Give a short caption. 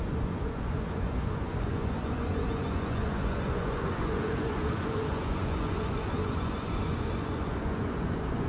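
British Rail Class 450 Desiro third-rail electric multiple unit running into the platform, its carriages rolling past close by: a steady rumble of wheels and running gear with a hum that comes and goes.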